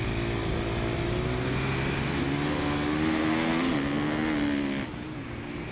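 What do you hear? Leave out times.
Husqvarna FX 450's single-cylinder four-stroke engine at race pace, heard from a camera mounted on the bike: the engine note climbs in pitch again and again as it pulls through the gears.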